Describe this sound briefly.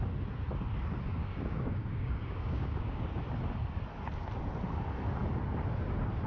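Wind buffeting the microphone of a camera worn by a cyclist riding at speed on a road bike: a loud, steady rumble.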